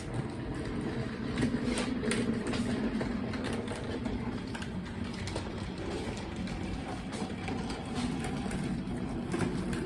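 Model steam locomotive pulling a passenger car along the layout track: a low steady hum from the running train with irregular light clicking from its wheels on the track.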